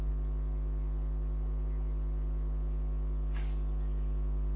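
Steady electrical mains hum: a low drone with a row of evenly spaced higher overtones, holding one level throughout.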